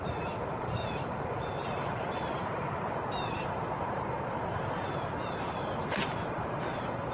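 A golf club, a 60-degree wedge, strikes the ball once about six seconds in: a single sharp, crisp click. Birds chirp repeatedly in the background.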